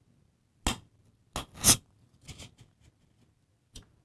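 Bamboo skewer being pushed through a cut corrugated-cardboard disc: a few brief, faint handling sounds over the first three seconds, the loudest about two seconds in.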